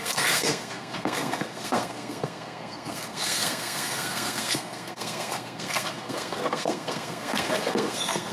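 A small knife slicing and scraping along the packing tape of a cardboard shipping box, then the cardboard flaps being pulled open and handled, with scattered clicks, knocks and rustles.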